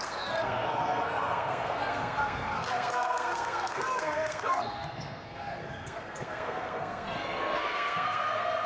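Live basketball game sound on a hardwood gym floor: a ball bouncing, short sneaker squeaks and indistinct players' voices, echoing in a large hall.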